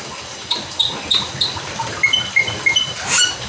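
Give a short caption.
Asian glossy starling (cucak keling) singing nonstop in quick runs of short chirps, clicks and whistles, with a few louder, ringing calls standing out.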